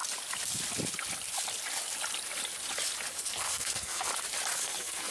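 Several dogs moving about on gravel, with scuffing and small clicks and a few short low sounds from the dogs.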